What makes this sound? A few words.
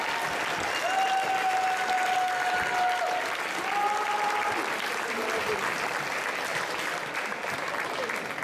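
audience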